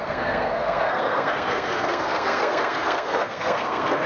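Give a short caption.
Lockheed Martin F-35 Lightning II's single Pratt & Whitney F135 jet engine, loud and steady as the fighter passes close in a tight, high-g turn.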